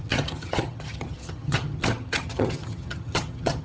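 A tarot deck being shuffled overhand: packets of cards dropped from one hand onto the deck, making a string of irregular crisp clicks, about three a second, the loudest just after the start.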